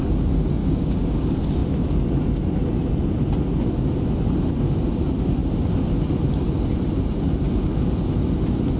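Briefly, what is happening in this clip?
Steady cabin noise of a jet airliner in flight: an even, low rumble of engines and airflow with a faint steady hum, unchanging throughout.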